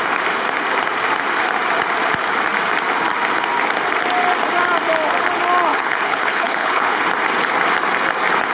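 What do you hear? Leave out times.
Opera house audience applauding steadily, a dense, unbroken clapping, with a few voices calling out over it now and then.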